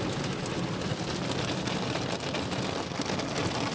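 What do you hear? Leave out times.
Automatic car wash working over a car, heard from inside the cabin: a loud, steady hiss of water and soapy foam drumming on the windows and body, sounding like heavy rain.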